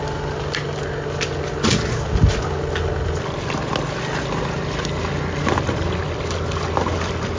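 Wading through shallow muddy pond water, with a few sharp splashes and knocks, over a steady low motor hum.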